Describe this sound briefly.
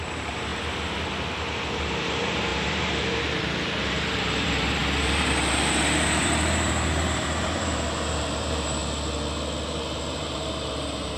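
Diesel engine of a light truck labouring up a steep, sharp uphill bend.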